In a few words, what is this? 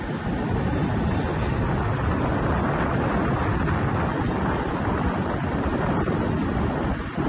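vehicle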